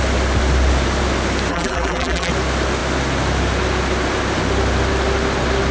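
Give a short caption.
Steady rushing splash of a fountain jet falling back onto a river, with a low rumble underneath.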